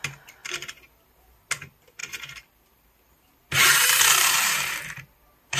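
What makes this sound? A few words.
toy car motor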